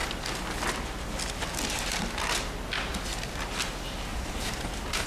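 Bible pages being turned and rustled: a string of soft, irregular papery crackles, busiest around the middle, over a faint steady hum.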